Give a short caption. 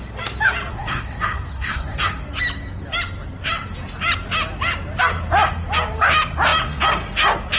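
A young mudi puppy barking over and over at the handler's herding stick.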